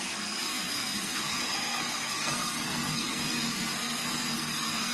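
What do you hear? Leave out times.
Vacuum cleaner running steadily over the kitchen floor, a constant rushing noise with a steady high motor whine.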